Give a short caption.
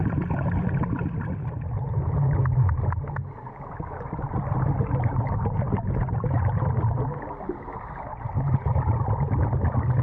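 Underwater sound through a dive camera's waterproof housing.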